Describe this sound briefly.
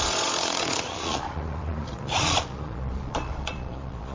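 Cordless drill with a socket running in several bursts as it backs out the 13 mm bolts that hold a car's AC condenser.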